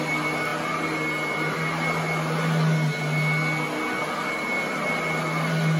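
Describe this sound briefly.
Royal commercial upright vacuum cleaner running on carpet: a steady motor drone with a high screaming whine on top.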